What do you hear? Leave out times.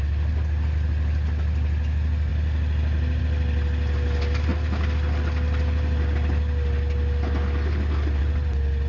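Kubota compact excavator's diesel engine running steadily, heard from inside the cab as the machine digs and swings rubble. Its note sags briefly a few times under hydraulic load, with a few faint knocks.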